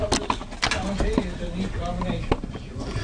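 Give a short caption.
Handling noise from a handheld camera being moved in close, with several short sharp clicks and taps scattered through.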